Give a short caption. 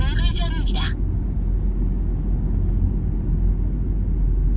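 Steady low engine and tyre rumble of a Hyundai car heard from inside the cabin while driving.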